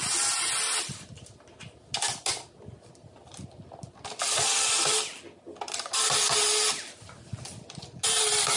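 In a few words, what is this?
cordless screwdriver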